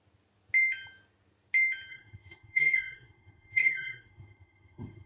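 Samsung front-load washing machine control board's buzzer beeping four times, about once a second, each a short falling two-note beep: an error alert, the board flagging a temperature error because no NTC temperature sensor is connected. A soft knock near the end.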